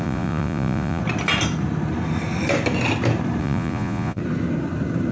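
Metal ladle clinking against the side of a white soup pot a few times: a sharp clink about one and a half seconds in, then two more about half a second apart a second later. A steady low hum runs underneath.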